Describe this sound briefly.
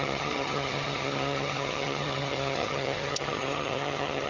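Steady mechanical hum with a few faint clicks.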